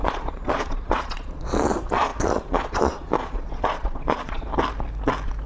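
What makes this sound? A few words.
chewing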